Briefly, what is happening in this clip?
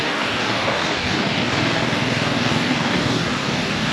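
Steady hiss of heavy rain.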